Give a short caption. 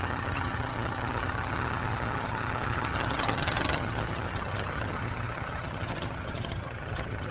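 Diesel engines of a Komatsu mini excavator and a stuck MAN tipper truck running steadily.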